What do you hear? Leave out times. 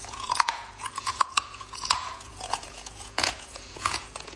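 Hard balloon ice being bitten and chewed, a dense run of sharp cracks and crunches as the round ice balls break up between the teeth.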